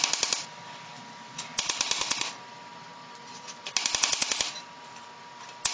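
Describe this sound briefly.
Hand hammer forging a red-hot leaf-spring steel knife blade on an anvil: four rapid bursts of ringing blows.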